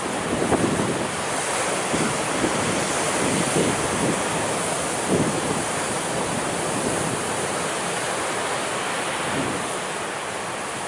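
Ocean surf washing on a rocky shore, with wind blowing on the microphone: a steady rush of noise with a few short louder gusts.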